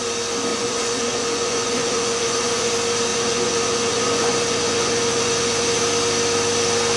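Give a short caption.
Wafer-scrubbing machine running: a steady whirring hiss with a constant hum, slowly growing louder.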